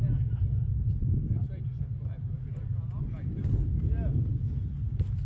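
Players shouting and calling to each other during five-a-side football over a steady low rumble, with one louder shout near the end.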